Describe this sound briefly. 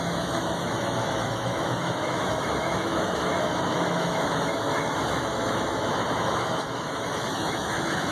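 Heavy machinery engines running steadily during concrete pumping: a continuous engine drone with a faint low hum and no breaks.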